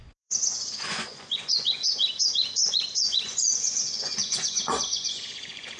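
Birds chirping: a run of quick down-slurred high chirps, about three a second, then a steady high trill. There is a single sharp knock about four and a half seconds in.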